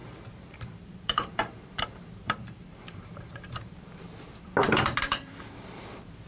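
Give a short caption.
Small metallic clicks and clatter of an Allen wrench snugging up screws on a Blitzfire monitor's retainer plate.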